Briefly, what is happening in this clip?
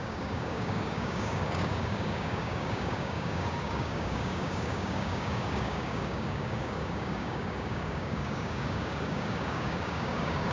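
Close-up city street traffic: a steady wash of vehicle engines and tyres with a low engine hum underneath.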